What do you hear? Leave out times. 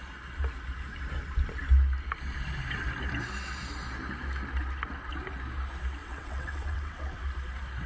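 Scuba regulator breathing heard underwater.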